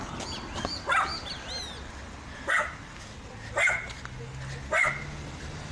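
A dog barking, five short barks spaced about a second apart.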